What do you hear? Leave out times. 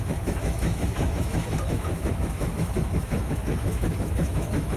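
Case steam traction engine chuffing in an even, rapid beat over a low rumble as it works under load pulling a gang plow.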